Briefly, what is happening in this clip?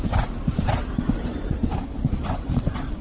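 Horse cantering on a sand arena.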